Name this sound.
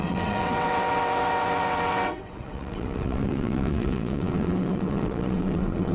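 train horn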